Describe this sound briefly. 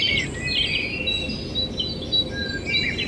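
Many small birds chirping and twittering in quick overlapping calls, over a steady hum and low background noise.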